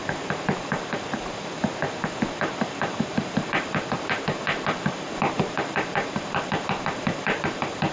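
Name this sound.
paintbrush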